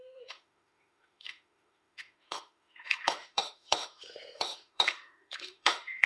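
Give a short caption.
Spoons clinking and scraping against ceramic bowls during a meal.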